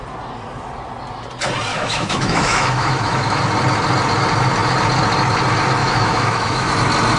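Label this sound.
motor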